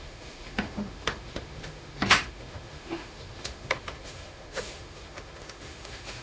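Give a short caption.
Scattered sharp clicks and taps of a screwdriver and plastic parts as a wall power socket is wired and screwed onto a plank wall. Chickens and other birds call faintly behind.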